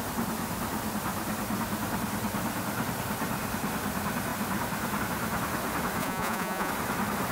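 Steam locomotive working towards the listener from a distance, heard as a faint, steady low rumble.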